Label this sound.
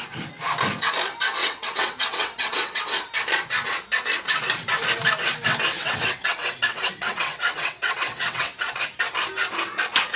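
wood rasp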